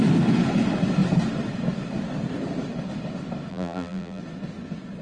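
Wheels of a freight train's bogie hopper wagons running past close by on the rails. The sound fades steadily over the next few seconds as the end of the train draws away.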